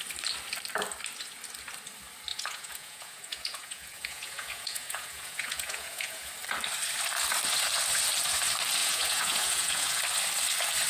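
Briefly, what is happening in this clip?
Sliced garlic sizzling in olive oil in a nonstick pan over low heat.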